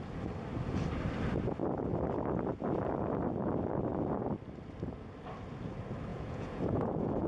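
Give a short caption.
Wind buffeting the microphone in uneven gusts, with several brief lulls.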